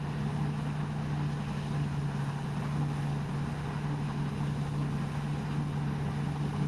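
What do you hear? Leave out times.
New Holland CX8080 combine harvester running steadily under load while cutting barley, with a tractor running alongside: a continuous engine drone with a constant low hum.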